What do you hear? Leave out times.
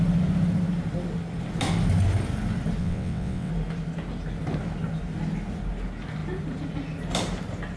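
Small motorcycle engine idling steadily. A few sharp clicks or knocks sound over it.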